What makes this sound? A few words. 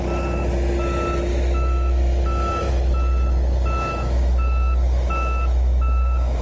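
backup alarm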